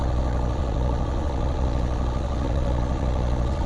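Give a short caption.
Diesel engine of a JCB 3DX Eco backhoe loader running steadily as its hydraulic backhoe digs and loads soil, its note shifting slightly under the hydraulic load, with a tractor engine running alongside. One sharp knock late on.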